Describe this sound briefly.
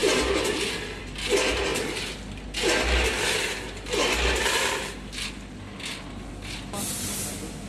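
Multihead combination weigher running on peanuts.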